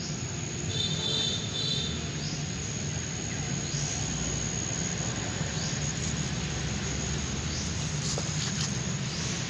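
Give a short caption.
Outdoor garden ambience: a steady high-pitched insect drone.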